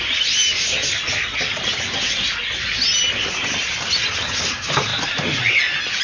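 Many caged canaries and parrots chirping and twittering together without pause, with short high whistled chirps now and then and light clicks and rustles throughout.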